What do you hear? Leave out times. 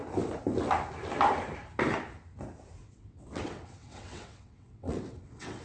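A paper shopping bag rustling as items are handled, pulled out and put back.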